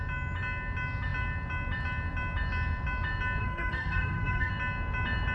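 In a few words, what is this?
crossing bell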